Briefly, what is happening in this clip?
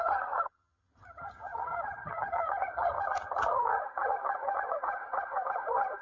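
A large flock of geese honking continuously, many calls overlapping.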